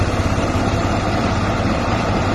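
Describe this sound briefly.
Engine-driven portable rice thresher running steadily as rice stalks are fed in.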